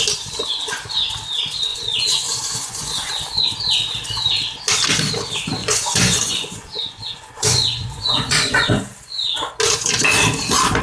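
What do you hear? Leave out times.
A metal skimmer scraping and knocking against a steel stockpot in bouts as boiled chicken feet are scooped out, with water splashing and dripping back into the pot and the feet dropping into a plastic colander.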